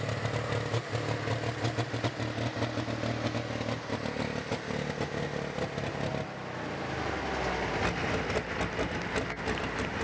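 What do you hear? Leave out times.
Diesel engine of a modified Valtra pulling tractor with an AGCO Power badge, running loud.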